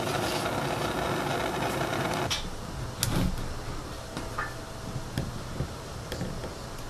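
A steady mechanical hum that cuts off suddenly about two seconds in. After it come scattered light clicks and taps as wax sprue rods and a wax wheel pattern are handled on a workbench.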